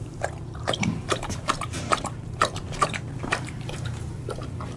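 Dog lapping and slurping soupy food from a stainless steel bowl, a string of irregular wet smacks and clicks, two or three a second.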